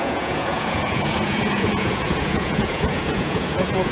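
A four-wheeled Class 143 Pacer diesel multiple unit runs past close by. Its diesel engine is running, and its wheels click irregularly over the rail joints.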